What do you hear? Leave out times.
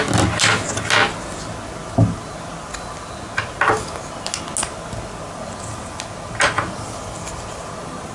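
Small plastic Lego plates clicking and snapping together as they are pressed on by hand.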